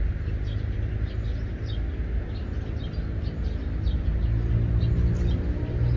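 Small birds chirping in short, scattered high notes over a steady low rumble.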